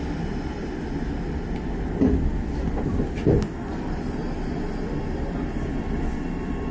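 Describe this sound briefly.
Kintetsu 6400 series electric train with a SiC VVVF inverter pulling away from a station.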